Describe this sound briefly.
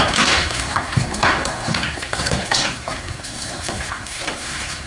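Four-week-old puppies moving about in straw bedding around a food bowl: scattered rustling with small clinks and knocks.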